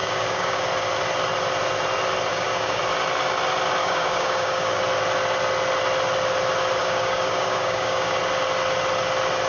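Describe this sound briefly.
Milling machine spindle running at 3,000 RPM while a drill bit feeds into aluminium plate at 9 inches a minute, drilling a hole: a steady machine sound with a few constant tones and no breaks.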